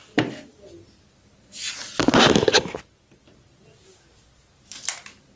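Handling noises in a small room: a sharp knock, then about a second of rustling, then a few light clicks near the end.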